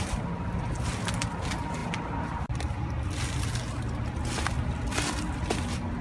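Footsteps crunching on wood-chip mulch, an irregular run of soft scuffs over a low background rumble.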